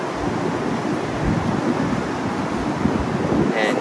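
Wind on the microphone: a steady noise with flickering low buffeting, and a short spoken word at the very end.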